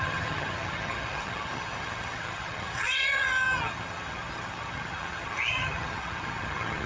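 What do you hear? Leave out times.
A cat meowing over and over, about five meows.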